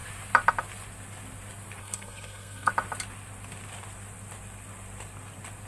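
Gram-flour fritters sizzling in hot oil in a wok while a metal wire skimmer scoops them out, clinking and scraping against the pan in two short clusters, about half a second and three seconds in.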